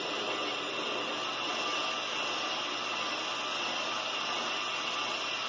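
Ammco brake lathe running and taking a fast resurfacing cut across a brake rotor, its cutting bits shaving the disc faces: a steady, even whir.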